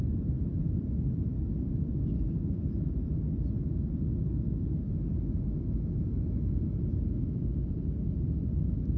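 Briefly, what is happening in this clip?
Boeing 737 MAX 8 takeoff roll heard from inside the cabin: its CFM LEAP-1B turbofan engines at takeoff thrust and the wheels running down the runway make a loud, steady low rumble.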